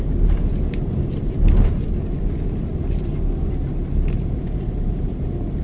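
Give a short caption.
Cabin noise of an airliner rolling along the ground after landing: a steady low rumble from the wheels and airframe, with a few knocks.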